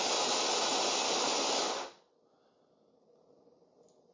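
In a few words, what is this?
coffee grinder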